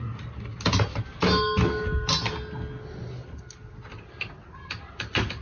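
Clicks and knocks of parts and tools being handled as the induction cooktop is fitted back together, with one sharp metallic clink about a second in that rings on briefly.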